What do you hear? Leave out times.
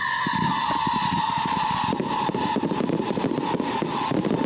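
Fireworks display.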